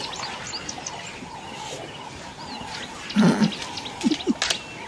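Small birds chirping and calling throughout, with a brief low sound about three and a half seconds in and a single sharp click about a second later.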